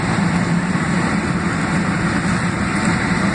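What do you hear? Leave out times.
Steady cabin drone of a Boeing 767-300ER holding for takeoff, its General Electric CF6 engines at idle.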